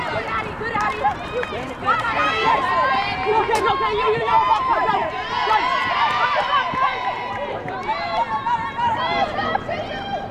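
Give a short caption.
Several women's voices shouting and calling out over one another throughout, high-pitched and without clear words: players calling to each other on the field during women's lacrosse play.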